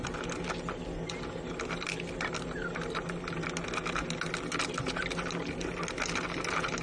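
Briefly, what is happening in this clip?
Irregular small clicks, taps and knocks as wooden toy-kitchen panels and parts are handled and fitted together by hand during assembly, over a faint steady hum.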